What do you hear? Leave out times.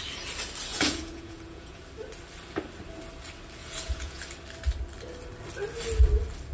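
Small scratching and tapping on a corrugated cardboard cat scratcher as a cat claws and bites at a toy on it.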